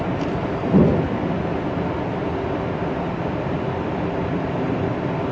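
Steady running hum of an NS VIRM double-deck electric train waiting to depart, with a short thump about half a second in.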